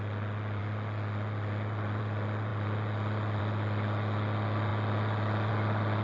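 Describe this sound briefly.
International Harvester 956 XL tractor's six-cylinder diesel running under steady load as it pulls a stubble cultivator, drawing closer so that it grows steadily louder.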